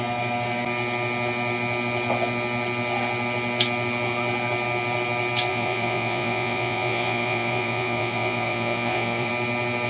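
Steady electrical hum made of several held tones, with two faint ticks around the middle.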